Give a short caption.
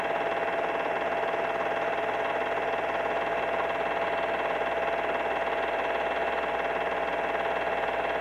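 Steady hiss with a constant high whine running underneath, unchanging throughout.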